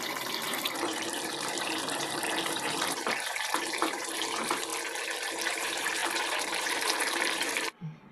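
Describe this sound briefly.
Shol fish curry bubbling and sizzling in a frying pan: a steady hiss with scattered clicks and scrapes from a metal spatula.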